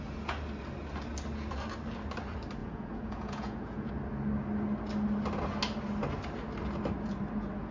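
Scattered light clicks and taps of cardboard box inserts and small doll accessories being handled and lifted out of a paperboard presentation box, the sharpest a little after the middle. A faint steady hum runs underneath.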